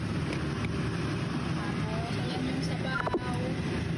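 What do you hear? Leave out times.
Loud, steady low mechanical rumble, with faint voices underneath.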